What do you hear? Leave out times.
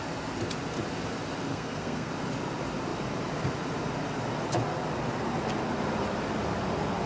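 Steady car engine and road traffic noise on a city street, with a few faint sharp clicks.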